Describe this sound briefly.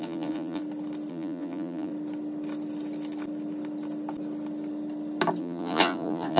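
Steady hum of an induction hob under a rectangular tamagoyaki pan, with a faint sizzle from the cooking egg.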